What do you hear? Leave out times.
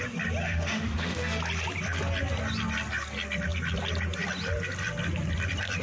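A flock of domestic ducks, mallard-coloured and white, quacking over and over in many short, overlapping calls, over a steady low rumble.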